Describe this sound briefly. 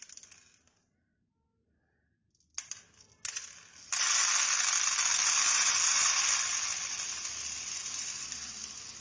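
Dry tapioca pearls (sabudana) poured from a glass cup into a plastic container: a few short rattles as the first pearls drop in.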